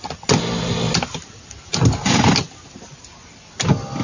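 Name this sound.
power seat motor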